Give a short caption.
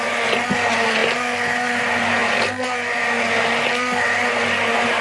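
Electric immersion hand blender running steadily while beating raw eggs in a plastic bowl, its motor whine wavering slightly in pitch as the load shifts.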